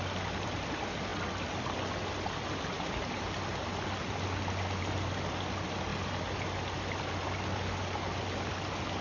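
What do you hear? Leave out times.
Mountain stream water flowing steadily over rocks, a continuous even rush of running water.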